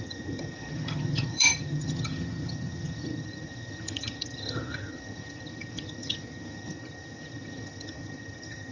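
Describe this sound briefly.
Close eating sounds: chewing mouthfuls of rujak with ice cream, and a metal spoon scraping against a ceramic bowl.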